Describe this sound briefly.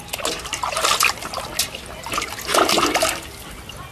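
A dog splashing and snapping at the water in a plastic tub fed by a garden hose: irregular splashes and slurps.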